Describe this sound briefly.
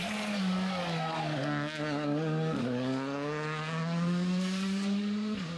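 Rally car engine at full competition pitch as the car brakes into a tight hairpin and accelerates out. The revs swing up and down with the gear changes.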